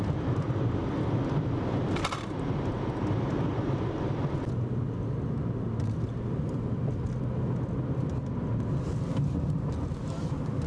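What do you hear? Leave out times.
Car driving, heard from inside the cabin: steady low road and engine noise.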